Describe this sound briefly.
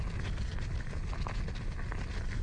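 Wind rumbling on the microphone over a steady, noisy crackle of many small clicks.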